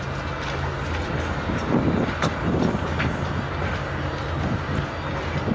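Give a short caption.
Tugboat's diesel engine running steadily under load as it pushes against the freighter's hull, a constant low drone with irregular knocks and rattles over it.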